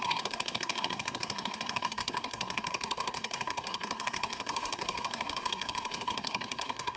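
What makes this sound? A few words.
Stirling engine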